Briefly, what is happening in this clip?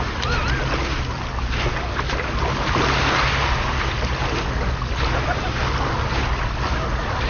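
Beach ambience: waves washing on the shore and wind buffeting the microphone over a steady low rumble, with faint distant voices.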